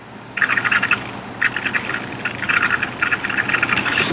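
Border collie pawing at a sliding glass door: its claws scrape and the door rattles in a series of short, rapid scratchy bursts, starting about half a second in.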